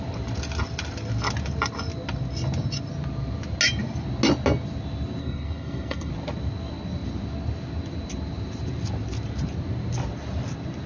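Gritty potting mix with pumice grains being poured from a plastic trowel into a small ceramic pot and pressed down, making scattered small clicks and light scratchy ticks. Two sharper clicks, much louder than the rest, come about three and a half and four and a half seconds in.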